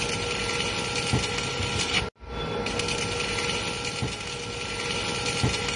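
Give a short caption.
Electric arc welding on a steel angle-iron frame.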